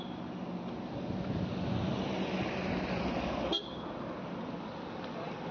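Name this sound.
motor vehicle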